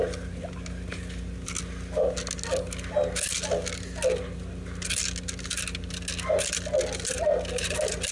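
Wooden training stick tapping and clacking in sharp irregular knocks, spaced out at first and coming in a quicker run over the last couple of seconds.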